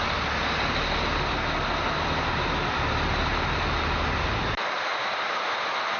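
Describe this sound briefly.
Steady running noise of a heavy military truck's engine.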